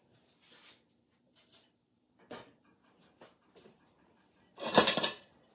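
Glazed stoneware mugs clinking as one is lifted out of an electric kiln. There are a few faint taps, then a loud clatter of ceramic clinks about five seconds in.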